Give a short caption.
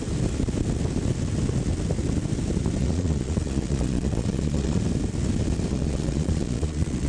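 Heavy wind rumble buffeting the microphone of a light aircraft in flight, with the aircraft's engine running underneath.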